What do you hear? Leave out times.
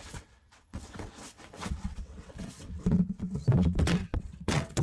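Handling noise on a microphone that has dropped off its mount: repeated loud thumps and scraping rubs against the mic, over a low rumble.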